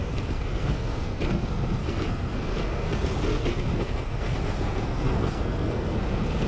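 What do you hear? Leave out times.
Wind buffeting the microphone of a camera riding on a moving bicycle: a steady low rumble, with many small clicks and rattles throughout.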